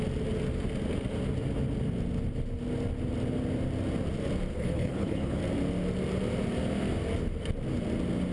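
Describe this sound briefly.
BMW 540i's V8 engine heard from inside the cabin, running hard on track under road noise, with two brief dips in the sound.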